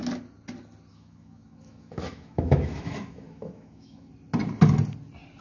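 Plastic knocks and clatters as the mesh strainer basket of an electric knapsack sprayer is handled and fitted into the plastic tank's filler opening: several separate knocks, the loudest about four and a half seconds in, over a faint steady low hum.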